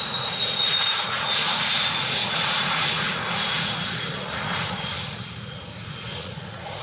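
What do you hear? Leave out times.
Cessna Citation XLS business jet's twin Pratt & Whitney Canada PW545B turbofans spooling up to takeoff power.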